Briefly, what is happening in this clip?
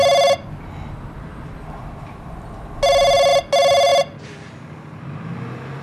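A telephone ringing in pairs of rings.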